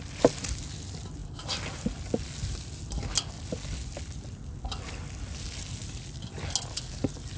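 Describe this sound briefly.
Hands kneading raw lamb mince in a stainless steel bowl: wet squishing and squelching, broken by irregular short sharp smacks as the meat is squeezed and slapped down.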